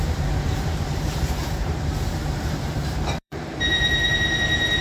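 Train running with a steady low rumble. About three and a half seconds in, the sound cuts out for a moment, then the rumble returns with a steady high-pitched tone over it.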